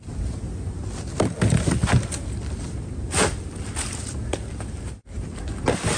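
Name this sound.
axe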